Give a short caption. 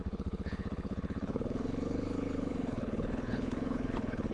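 Dual-sport motorcycle engine pulling at low revs with distinct firing pulses.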